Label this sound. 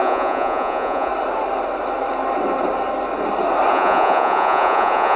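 crowd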